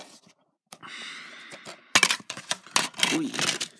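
Plastic DVD case being handled: a soft sliding rustle about a second in, then a run of sharp clicks and clatter as the disc comes loose from its holder and drops out.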